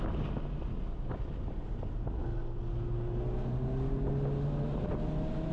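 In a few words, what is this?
car engine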